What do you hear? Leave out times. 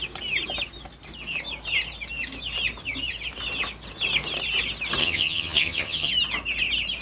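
A crowd of young chicks peeping continuously, with many short, high, overlapping calls.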